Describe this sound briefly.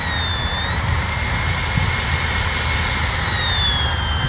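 Electric ducted fans of a Freewing F-22 radio-controlled jet whining steadily as it taxis, the pitch dipping and rising a little with the throttle, over a low rumble.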